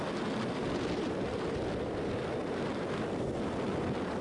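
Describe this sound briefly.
2007 Triumph Sprint ST 1050 at road speed: steady wind rush over the microphone with the 1050 cc three-cylinder engine running beneath it, holding an even pace.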